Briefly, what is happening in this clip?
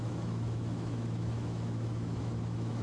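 Cabin drone of the Cessna T303 Crusader's twin turbocharged six-cylinder Continental engines and propellers in flight at climb power, a steady low hum with a faint slow throb.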